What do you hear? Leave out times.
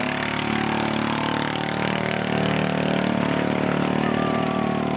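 Engines of racing ride-on lawn mowers running at high revs as the mowers pass, their pitch rising and falling.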